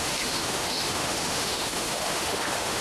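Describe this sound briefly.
Small waves lapping and trickling among shoreline rocks: a faint, steady wash of water.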